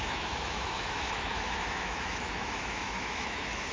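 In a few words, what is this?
road traffic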